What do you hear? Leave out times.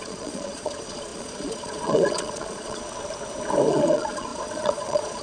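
Underwater sound through a camera housing.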